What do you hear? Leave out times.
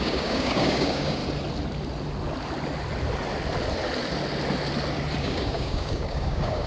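Wind buffeting a GoPro action-camera microphone over small waves washing against shoreline rocks.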